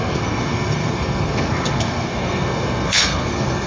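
Aluminium pocket trowel blade being worked free of its handle by its release button: a few faint ticks, then one sharp short click about three seconds in as the blade comes out.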